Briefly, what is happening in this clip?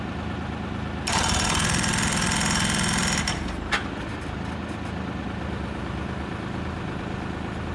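Tractor engine running steadily, driving the hydraulics of a tractor-mounted OVM 3200 mini backhoe.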